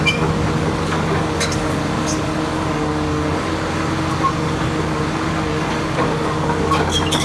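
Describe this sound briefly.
Heavy diesel engine running steadily.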